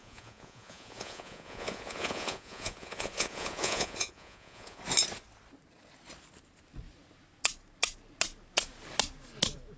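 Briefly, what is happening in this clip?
Camping peg hammer with a metal head knocking a tent peg into the ground.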